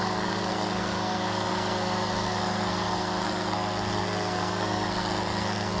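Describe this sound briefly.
Powered parachute engine and propeller running steadily in flight.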